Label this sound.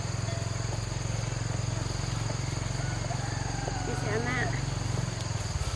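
insects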